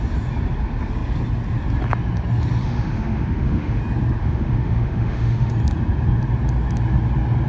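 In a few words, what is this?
diesel train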